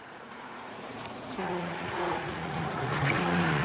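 Engine of a Citroën Xsara hill-climb race car approaching, getting steadily louder, its pitch holding fairly steady.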